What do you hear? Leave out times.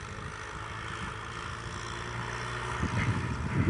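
Kubota M6040SU tractor's diesel engine running under load while it pulls a disc harrow through dry field soil, getting louder as it comes closer.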